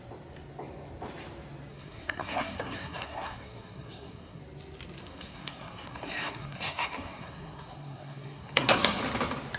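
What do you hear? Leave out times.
Metal spoon scraping and clinking against a clay mortar while scooping akara bean batter, with spoonfuls of batter dropping into hot oil and sizzling.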